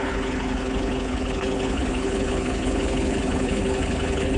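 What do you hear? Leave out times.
Tow truck's engine idling steadily, an even hum with a constant pitch.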